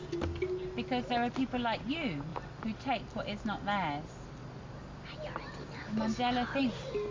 Thorncombe Woods, Dorset, UK - Woodland stories
Dorset Forest School Leader telling stories to children in the woods.
Sounds in Nature workshop run by Gabrielle Fry. Recorded using an H4N Zoom recorder and Rode NTG2 microphone.